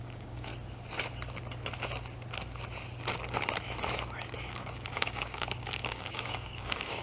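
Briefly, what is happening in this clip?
Plastic bag of cornbread muffin mix crinkling as it is handled and squeezed.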